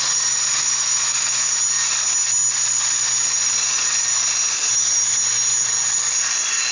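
Angle grinder with a cup wheel grinding down high spots on the top of a concrete foundation wall. It comes in abruptly under half a second in and runs loud and steady, with a high whine over the grinding noise.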